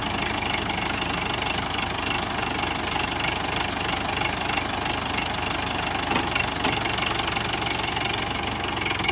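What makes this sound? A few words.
tractor engine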